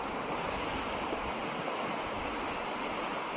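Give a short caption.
A river in flood, its water rushing with a steady, even noise.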